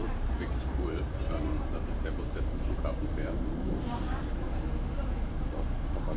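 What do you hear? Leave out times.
Old city bus heard from inside its cabin: a loud, steady low engine rumble with road and traffic noise coming through the open windows, and indistinct voices over it.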